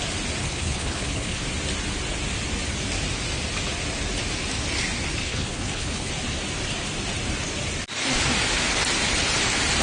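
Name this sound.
rain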